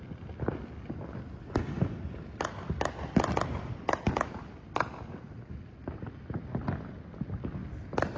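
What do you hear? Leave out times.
Neighbourhood fireworks going off all around.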